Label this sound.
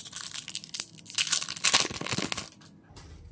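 card pack wrapper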